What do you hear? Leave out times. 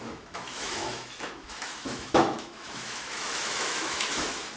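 A built-in dishwasher being handled and shifted off its packaging base, with plastic wrapping rustling and the metal casing scraping.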